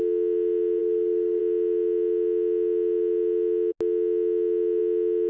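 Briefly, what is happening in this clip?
Telephone dial tone.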